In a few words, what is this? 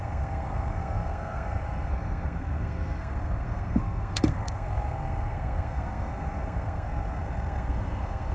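boat motor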